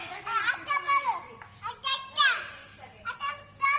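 A young child's voice, speaking in short high-pitched phrases.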